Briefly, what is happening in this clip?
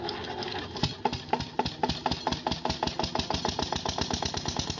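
Small hand-cranked irrigation water-pump engine being started.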